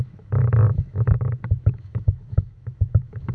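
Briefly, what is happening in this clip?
Water slapping against a plastic kayak hull as it moves under way through light chop: rapid, irregular thumps over a steady splashing.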